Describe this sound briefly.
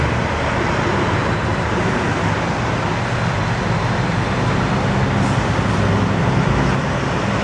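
Highway traffic: semi-trucks and cars passing, with diesel engines droning under steady tyre noise.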